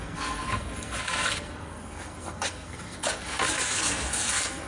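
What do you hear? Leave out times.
Metal pizza peel scraping across the oven floor as pizzas are turned and slid out, in several short scrapes.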